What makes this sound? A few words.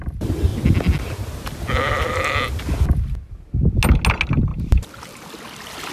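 sheep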